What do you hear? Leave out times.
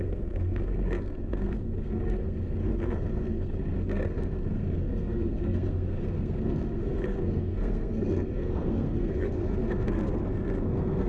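Loud, steady wind rumble and tyre noise picked up by a handlebar-mounted action camera on a moving road bike.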